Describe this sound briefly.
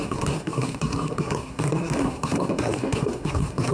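Metal spoon stirring milk in a plastic measuring jug to dissolve powdered creamer, with many quick, irregular clicks and scrapes of the spoon against the jug.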